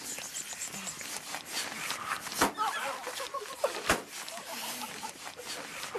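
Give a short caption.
Balloons being blown up with hand pumps bursting: four sharp pops.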